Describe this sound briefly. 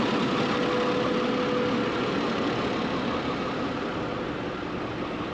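The 3.2-litre V6 of a 2001 Mercedes-Benz CLK320 idling, heard through the open hood as a steady, even running noise that grows gradually quieter.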